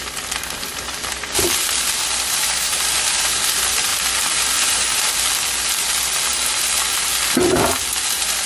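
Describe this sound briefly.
Broccoli florets sizzling in a hot pan.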